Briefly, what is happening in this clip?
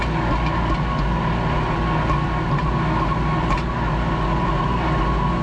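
Kubota L2501 tractor's three-cylinder diesel engine running steadily under load while pulling a disc harrow through grassy ground, with occasional clicks.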